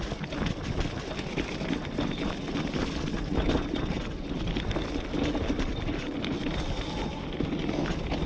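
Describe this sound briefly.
B'Twin 520 mountain bike ridden over a grassy dirt singletrack: a steady rumble of tyres rolling on the track and wind on the microphone, with many small clicks and rattles as the bike jolts over bumps.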